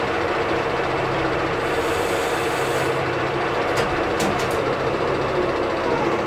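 Metal lathe running with its chuck spinning: a steady motor-and-gear hum, with a couple of sharp clicks about halfway through. Near the end the sound drops a little as the machine begins to wind down.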